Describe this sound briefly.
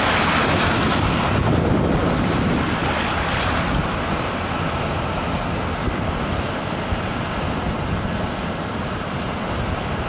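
Loaded inland motor cargo ship passing on the river: a steady low diesel engine drone under wind noise on the microphone and moving water.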